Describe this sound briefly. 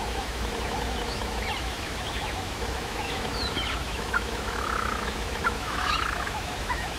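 Outdoor bush ambience.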